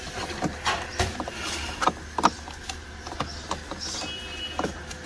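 Light clicks and taps as fingers press the buttons on an AEM Tru-Boost boost gauge, about a dozen irregular clicks over a steady low hum.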